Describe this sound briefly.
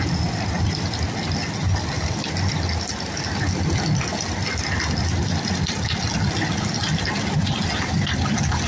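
Steady rain falling, with scattered drops ticking and an uneven low rumble of wind gusts.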